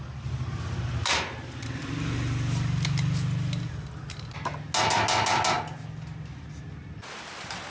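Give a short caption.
Hand pop-rivet gun working on galvanized metal furring studs.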